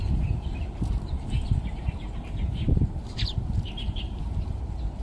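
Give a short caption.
High chirps and rapid chittering trills.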